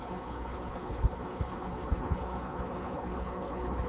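Bait tank's battery-powered aerator pump humming steadily, with a few soft low knocks.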